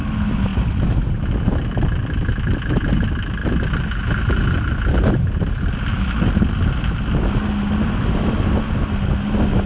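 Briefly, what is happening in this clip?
A vehicle driving, its engine hum coming and going under heavy wind rumble on the microphone.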